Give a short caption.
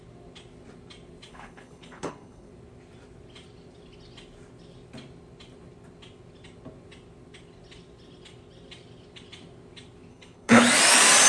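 Handheld circular saw cutting through a wooden board.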